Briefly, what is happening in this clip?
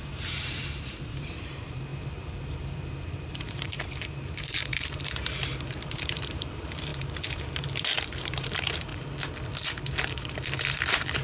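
A foil Prizm Draft Picks football-card pack being torn open by hand.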